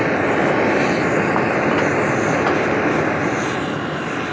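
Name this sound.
gas torch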